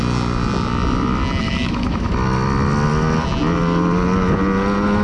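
Small 50cc dirt bike engine revving through a race, its pitch climbing three times and dropping back twice.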